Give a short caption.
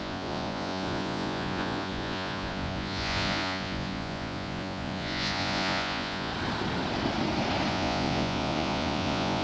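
Shallow surf churning and washing in and out over sand: a continuous rush of foamy water that swells louder a few times.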